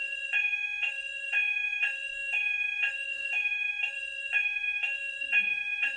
fire alarm ... dpa 4060s in parabolic to mixpre3 ... best part of two hours before it was silenced ...
Alba / Scotland, United Kingdom, 30 January 2022, ~01:00